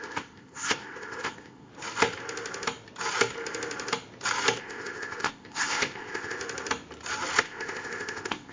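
Rotary dial of a Western Electric 302 telephone being wound and released digit after digit; each release spins back with a quick run of even pulse clicks, a smooth return from a freshly cleaned, oiled and adjusted dial.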